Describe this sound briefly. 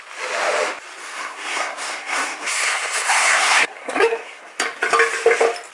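Camping gear being packed by hand: rustling of nylon bags and stuff sacks, with clinks and clatter of metal camp cookware and knocks against a hard-shell suitcase.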